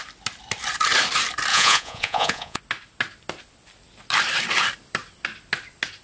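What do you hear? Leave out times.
Wet concrete being smoothed by hand.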